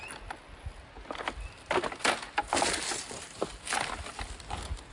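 Dry twigs and ground debris cracking and crunching in a quick irregular series, the loudest snaps about two and three seconds in.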